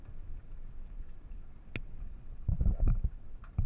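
Water splashing and sloshing around a camera held at the water's surface, with a few sharp knocks and a louder burst of low thumping and rumbling about three seconds in.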